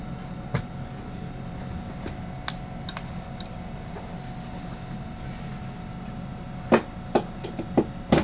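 Interior of a commuter train easing along a station platform: a steady low running hum with a few faint tones. A few isolated clicks come early, and a run of sharp knocks or clacks falls in the last two seconds.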